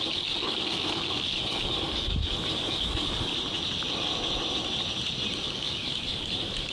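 A steady, high-pitched insect chorus, a buzzing hiss of summer insects, with a soft low thump about two seconds in.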